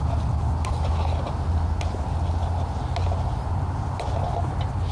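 Utensil stirring rice in a metal camp cookpot, giving a few light, irregular clicks against the pot about once a second over a faint low hum.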